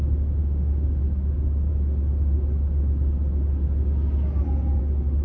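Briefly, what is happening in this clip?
Steady low rumble of a vehicle driving at road speed, engine and tyre noise heard from inside the cabin.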